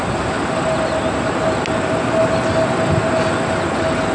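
Airbus A320neo jet engines on landing approach, heard from a distance as a steady hum with a thin steady whine in it. A single sharp click comes about two seconds in.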